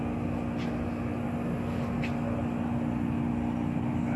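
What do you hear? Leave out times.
A steady low mechanical hum over even background noise, with a couple of faint ticks.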